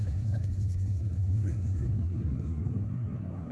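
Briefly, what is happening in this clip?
Loud engines of modified street cars on a cruise, idling and revving through their exhausts.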